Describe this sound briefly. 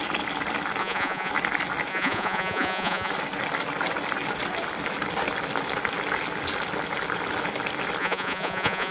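Saucepan of vegetable stew at a steady boil on an electric coil stove, a continuous fine bubbling crackle.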